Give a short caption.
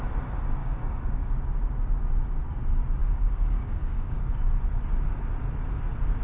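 Steady low rumble of car road and tyre noise while driving at speed in freeway traffic.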